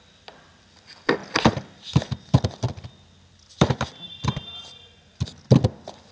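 Computer keyboard typing: irregular clusters of sharp key clicks with short pauses between them, starting about a second in.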